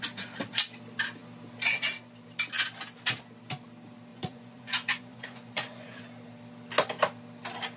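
Dishes and cutlery clattering as they are put away into kitchen cabinets: a string of irregular clinks and knocks of plates and utensils, over a steady low hum.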